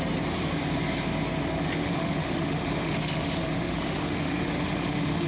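JCB backhoe loader's diesel engine running steadily as the backhoe arm swings a bucket of soil over the tractor trolley and back to the trench, with a few faint light rattles two to three seconds in.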